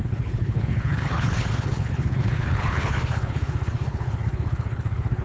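A nearby engine running at idle: a steady, fast, low pulsing. A rushing hiss swells and fades in the middle.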